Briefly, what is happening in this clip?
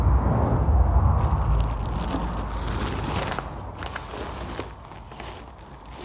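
Plastic wrapping on rolls of wire netting crinkling and crackling as they are handled.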